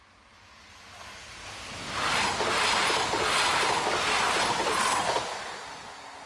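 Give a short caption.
Two coupled West Midlands Railway Class 172 Turbostar diesel multiple units passing at speed through a level crossing.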